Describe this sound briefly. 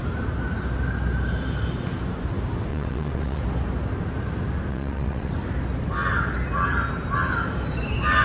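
Crows cawing.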